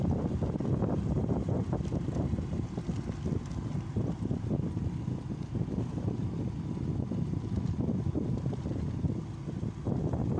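Wind buffeting the microphone of a camera on a moving motorcycle, with the engine running under it. It eases briefly near the end, then picks up again.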